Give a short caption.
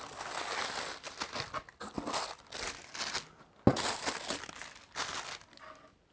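Cardboard packaging being handled: cardboard rubbing and scraping as the inner packing is pushed through a box.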